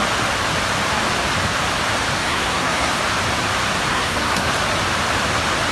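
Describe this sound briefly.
Steady rushing of flowing water, with several sharp clicks through it.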